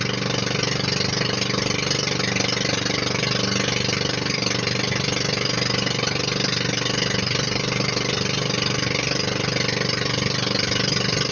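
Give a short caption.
Motorized bangka outrigger boat's engine running steadily while cruising, with a constant hiss of water and wind over it.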